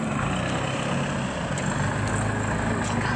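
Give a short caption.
Road traffic going by: engine hum and tyre noise from passing vehicles.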